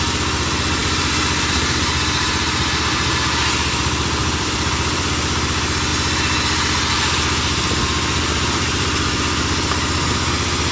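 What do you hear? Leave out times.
Vertical band-saw mill running with a constant drone while a log is fed through the blade and ripped into planks.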